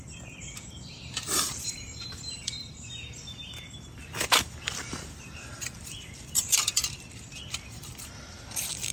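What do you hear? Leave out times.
Outdoor background ambience: a steady low rumble with faint bird chirps and a few sharp clicks.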